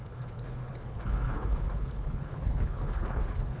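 Interior noise of a 1975 AMC Hornet with its 304 V8 under way: a steady low engine and road drone, with faint light rattling from the cabin.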